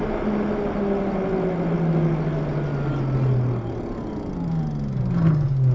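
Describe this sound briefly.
Lyric Graffiti electric bike under way.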